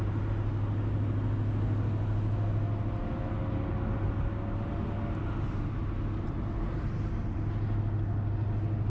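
Car engine and road noise heard from inside the cabin while driving, a steady low drone. There are a few light clicks near the end.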